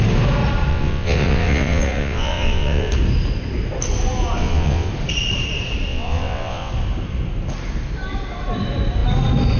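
A futsal ball being kicked and bouncing on a hardwood sports-hall floor: sharp knocks every second or two, echoing in the large hall, with players' voices calling across the court.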